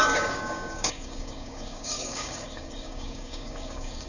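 A metal spatula knocks against an aluminium kadai right at the start with a short metallic ring lasting about a second. Then a thin fish curry simmers and bubbles in the pan, with small clicks and splashes as pieces go in.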